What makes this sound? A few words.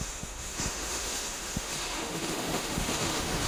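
firework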